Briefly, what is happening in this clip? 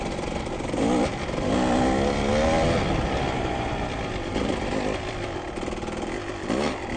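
Kawasaki KX250 dirt bike engine under way, revving up and easing off with the throttle.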